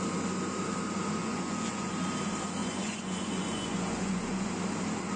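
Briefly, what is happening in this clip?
Diesel engines of an asphalt paver and a dump truck running steadily at a loud, even drone while asphalt is unloaded into the paver.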